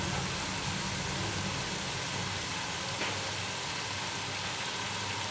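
Masala frying gently in oil in an aluminium pressure cooker on a gas stove: a faint, steady sizzle over a constant low rumble.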